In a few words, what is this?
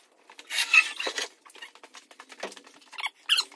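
demolition work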